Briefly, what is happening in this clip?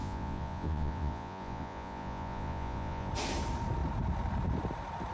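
Self-propelled modular transporter (SPMT) machinery running under a heavy load.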